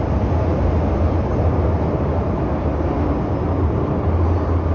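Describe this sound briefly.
Metro-Cammell M-Train electric multiple unit running between stations, heard from inside the passenger car: a steady low rumble of wheels, motors and running gear.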